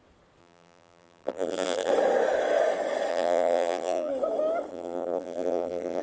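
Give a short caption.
Video footage playing back from an editor: first a faint hiss where the microphone recorded nothing.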